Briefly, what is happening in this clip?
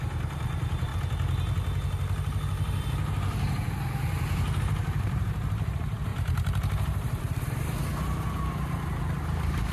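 Mahindra Jivo 245 DI compact tractor's two-cylinder diesel engine running steadily as the tractor drives along the road.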